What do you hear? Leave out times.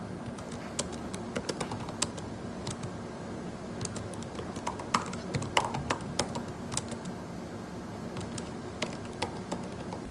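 Laptop keyboard being typed on.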